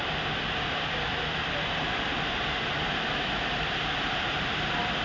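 LNER A4 Pacific steam locomotive 60019 Bittern moving slowly with a loud, steady hiss of escaping steam that drowns out any separate exhaust beats.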